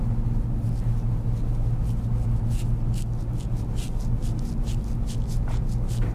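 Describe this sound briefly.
A steady low machine hum, with faint light clicks scattered throughout.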